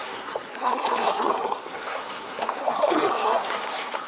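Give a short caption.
Paddle strokes in lake water from a canoe's double-bladed paddle.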